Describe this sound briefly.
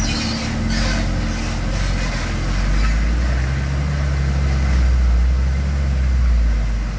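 Heavy diesel engines of a wheel loader, tractor and loaded truck running hard while the truck is towed out of mud.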